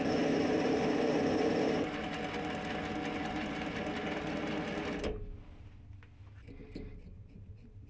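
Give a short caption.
Small metal lathe running, its threading tool cutting an external thread on a stainless steel part.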